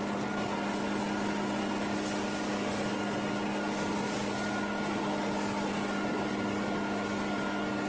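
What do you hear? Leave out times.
Gas-powered leaf blower running at a steady throttle, its engine humming evenly under the rush of air as it blows dry leaves across grass.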